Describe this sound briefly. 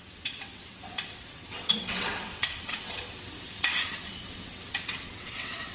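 Hand food preparation in a kitchen.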